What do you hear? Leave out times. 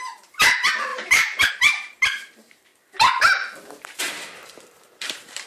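Terrier puppy barking.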